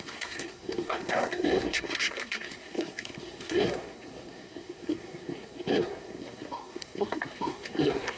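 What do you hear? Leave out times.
Water sloshing and pouring as metal bowls are rinsed by hand, with repeated clinks and knocks of the bowls against each other and the ground.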